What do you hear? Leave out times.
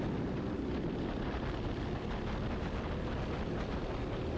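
Racing kart engine running hard, heard from a camera mounted on the kart. The engine note rises and falls with the throttle through the corners, with wind buffeting the microphone.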